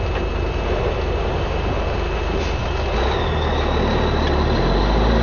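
Diesel engine and road noise inside the cab of a 1984 Peterbilt cabover truck under way. A faint high whine comes in about two and a half seconds in, and the engine note climbs near the end as it pulls harder.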